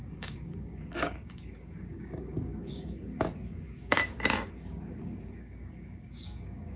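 Metal hand tool clicking and clinking against a roller skate's axle nut and wheel hardware as a wheel is taken off: several sharp separate clicks, the loudest two coming close together about four seconds in and ringing briefly.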